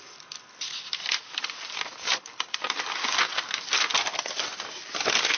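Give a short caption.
Ballpoint-style pen writing on lined notebook paper, faint light scratches and ticks.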